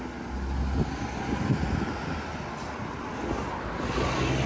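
Road traffic close by: car engines running in slow, jammed traffic on a narrow street, with one vehicle growing louder about four seconds in.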